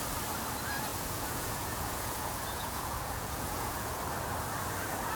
Soundscapes > Nature
Pint Footed Geese, sound collage
Stitched together from two short extracts of a longer recording. A little curlew makes an appearance towards the end. Pink footed geese at dusk roosting at Aberlady Bay. End of Storm Amy. Line Audio CM4s, ORTF. 5th October, 2025.
birds, coast, field-recording, geese